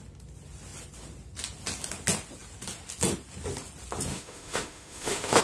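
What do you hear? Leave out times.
Bubble wrap and plastic wrap crinkling and crackling as they are cut and pulled off a cardboard box, with many irregular sharp crackles and rustles.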